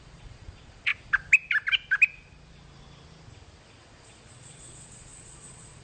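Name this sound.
bulbul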